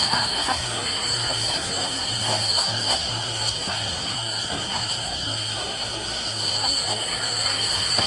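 Crickets trilling steadily, two unbroken high tones, over a low rushing background of river water.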